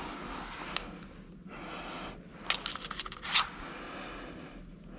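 Steady low room hum with handling noise: a quick run of clicks about two and a half seconds in, then a short scrape, as a laptop is picked up and set in place.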